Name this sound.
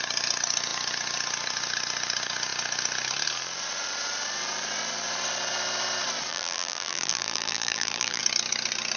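truck engine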